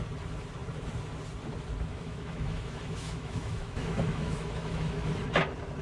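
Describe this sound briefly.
Twin outboard motors running steadily at slow trolling speed, a low rumble mixed with wind on the microphone and water moving past the boat.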